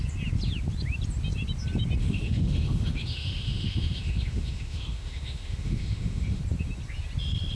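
Birds singing and chirping in many short notes, with two longer held notes a few seconds apart, over a low wind rumble on the microphone.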